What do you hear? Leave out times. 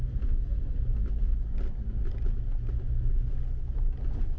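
Steady heavy rumble of a road vehicle's engine, its pitch slowly rising and falling several times as it speeds up and slows down.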